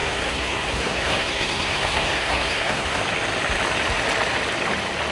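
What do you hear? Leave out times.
Marinated chicken tails deep-frying in hot oil.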